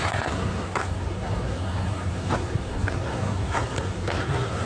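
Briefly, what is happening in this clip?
Outdoor ambience: a steady low rumble with faint distant voices and a few scattered sharp clicks.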